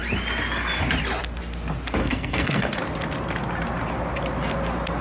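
A door creaking open with a rising squeak, then a few knocks and clicks about two seconds in, as the door is pushed through and swings against its frame.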